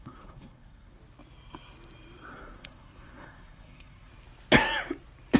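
A woman coughs twice near the end, two short, loud coughs less than a second apart.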